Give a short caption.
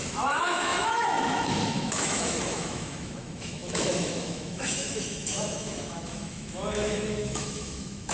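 Badminton rally.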